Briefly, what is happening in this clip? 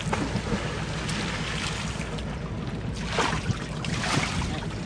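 Wind buffeting the microphone over choppy river water lapping against a wooden boat.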